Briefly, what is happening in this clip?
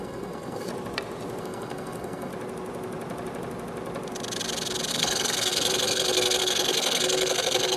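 Scroll saw running with a steady motor hum and reciprocating blade.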